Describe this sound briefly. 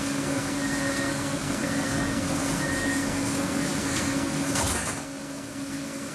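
Riding inside an electric tram: a steady hum from the drive over rolling noise.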